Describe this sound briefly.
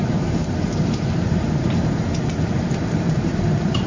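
A gas burner runs with a steady low roar under a nonstick wok of hot oil, and the oil starts to hiss.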